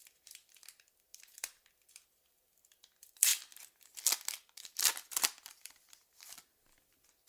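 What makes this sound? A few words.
foil wrapper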